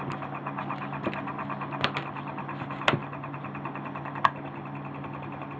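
Homemade magnet pulse motor running, its heavy disc spinning between two coils: the contact breakers firing the coils make a fast, even ticking over a steady low hum, with a few louder clicks. The breakers are sparking as they switch the coils.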